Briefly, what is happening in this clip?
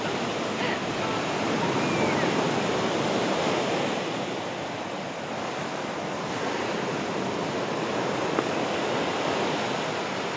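Ocean surf breaking on a sandy, rocky beach.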